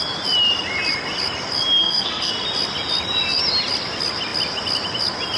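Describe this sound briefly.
Insects chirping in a steady, fast, even pulse.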